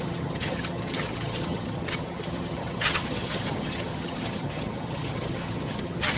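Gloved hands rubbing flour onto a chuck roast on aluminum foil: intermittent soft crinkling and rustling of the foil and latex gloves, over a low steady hum.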